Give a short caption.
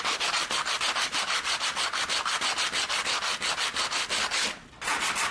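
Sandpaper rubbed by hand in fast, even back-and-forth strokes over painted window trim, smoothing the spots where chipped paint was scraped off.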